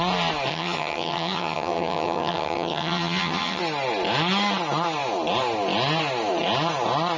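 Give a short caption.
Two-stroke chainsaw running at a cut in a sengon tree trunk.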